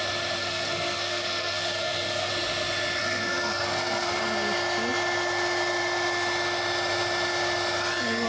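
Embossing heat gun blowing steadily, a loud hiss with a constant hum, melting grey embossing powder into a shiny raised finish. It cuts in abruptly just after the start and stops near the end.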